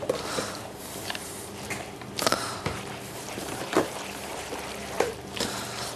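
A hand squelching and churning a wet Christmas pudding mixture of dried fruit, breadcrumbs, eggs, Guinness and brandy in a stainless steel bowl: irregular soft squishes and rustles, over a steady low hum.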